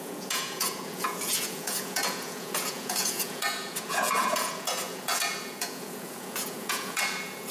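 Metal tongs clicking and scraping against a stainless steel sauté pan in irregular strokes, about one or two a second, as spinach is tossed, over a steady sizzle of spinach wilting in olive oil and garlic.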